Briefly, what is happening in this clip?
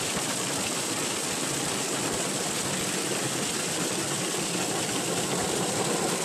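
Hail pelting the car's roof and windscreen, heard from inside the car.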